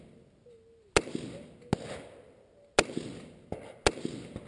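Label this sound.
rifle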